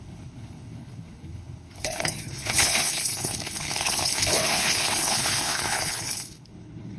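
Whole dry spices (coriander seeds, peppercorns, toor dal, dried red chillies and curry leaves) poured into a stainless-steel mixer-grinder jar: a dense rattling and clinking of seeds hitting metal. It starts about one and a half seconds in and stops abruptly about a second before the end.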